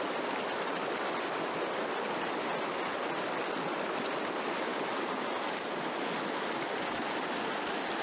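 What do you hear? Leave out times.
Shallow, fast-flowing river running over a stony bed.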